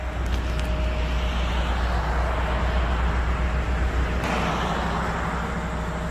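Heavy diesel truck engine idling with a steady low rumble, most likely the 480 hp engine of the MAN 25-ton cargo truck.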